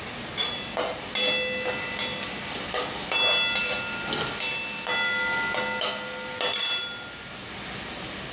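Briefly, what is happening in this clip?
A steel spoon stirring in a steel kadai.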